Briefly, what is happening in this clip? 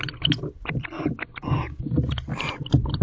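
Barn owl brushing and scratching against the nest-box camera at close range.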